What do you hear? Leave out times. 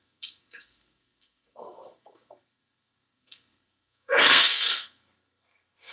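A weightlifter's breathing through barbell back squat reps: a series of short, sharp breaths.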